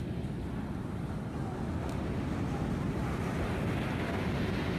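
Ocean surf washing onto a beach, with wind rumbling on the microphone; the wash swells louder about three seconds in.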